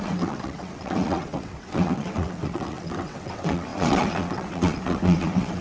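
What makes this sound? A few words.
jaw crusher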